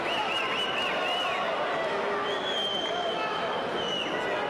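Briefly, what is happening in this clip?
Arena crowd shouting and cheering during a fight, many voices at once, with a few high-pitched calls rising above the din.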